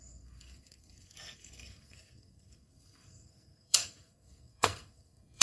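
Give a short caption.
Garden hoe chopping into soil and weeds.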